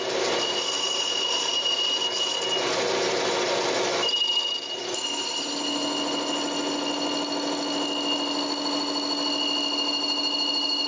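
Metal lathe turning an aluminium tube while its cutting tool bevels the inside edge of the tube's mouth into a rounded, velocity-stack-style lip, with steady high whining tones over the cutting noise. The cut eases briefly about four seconds in, then resumes with a steady lower hum added.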